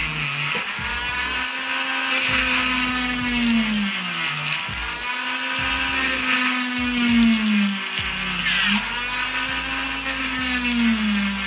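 Small handheld Oster rotary tool running with a 1/16-inch drill bit, boring holes into clear plastic tubing. Its high motor whine rises and falls in pitch in three slow swells.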